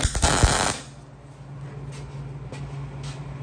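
MIG welder striking an arc for a single tack weld on a steel bending-dog fixture: a short burst of under a second, about a quarter second in. A low steady hum runs underneath.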